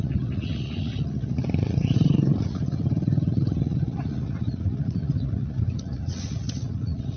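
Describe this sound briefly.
Steady low background rumble.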